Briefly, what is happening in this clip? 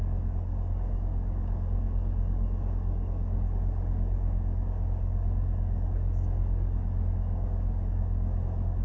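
Cruise boat's engine running with a steady low drone, heard from inside the cabin.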